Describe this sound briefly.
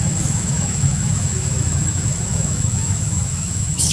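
Outdoor ambience: a steady high-pitched insect-like drone over a low rumble.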